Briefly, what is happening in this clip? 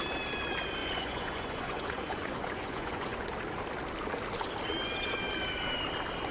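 Steady rushing of a mountain river.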